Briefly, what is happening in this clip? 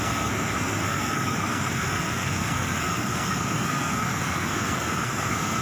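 Muddy floodwater rushing and churning over a concrete weir, a loud, steady rush of water.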